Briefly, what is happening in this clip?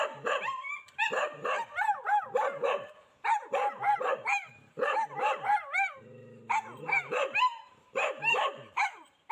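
Bali dogs barking in fast, nearly continuous runs of barks, some rising and falling in pitch.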